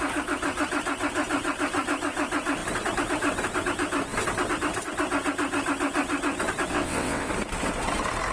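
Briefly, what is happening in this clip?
Mitsubishi Fuso 6D24 straight-six diesel being cranked by its starter, with a steady rapid pulsing, after the fuel system has been bled to cure hard starting and with the accelerator held down.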